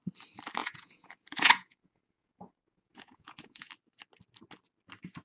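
A thin plastic card sleeve and a rigid plastic toploader being handled: a short rustle, then a louder crinkle of the sleeve before two seconds in, followed by a scatter of small, faint plastic clicks and rustles.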